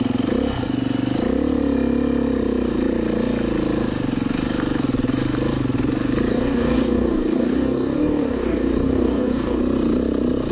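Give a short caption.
2017 Beta 500 RR-S dirt bike's single-cylinder four-stroke engine pulling under load up a steep dirt hill, its pitch rising and falling with the throttle.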